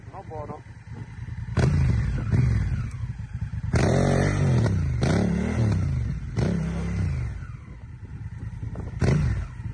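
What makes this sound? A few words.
motorcycle engine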